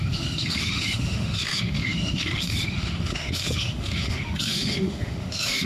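A feeding flock of gulls calling over and over, many short high cries overlapping in bursts, above a steady low rumble of wind and water.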